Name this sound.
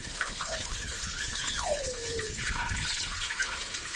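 water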